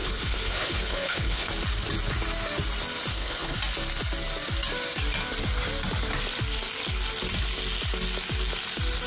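Chicken pieces sizzling steadily as they fry in fat rendered from the chicken itself, with no oil added, in a stainless steel Saladmaster skillet. A few sharp clicks come as a spatula knocks against the pan while the pieces are turned.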